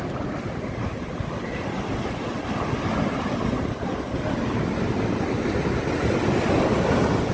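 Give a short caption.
Small waves breaking and washing up the sand and around boulders.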